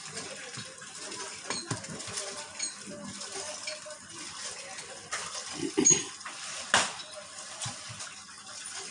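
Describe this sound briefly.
Eating rice and fish by hand from a stainless steel plate: fingers mixing and scooping rice against the metal, with wet chewing and mouth sounds.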